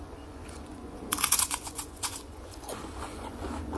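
A bite into a Great Value strawberry creme wafer cookie and chewing. A quick cluster of crisp crunches comes about a second in, followed by a few softer crunches.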